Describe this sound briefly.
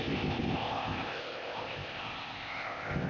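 Rescue helicopter flying away, its rotor and engine noise steadily fading.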